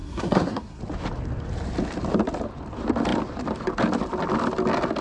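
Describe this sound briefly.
A wet cast net swung and thrown close to the microphone, water spraying and dripping off the mesh.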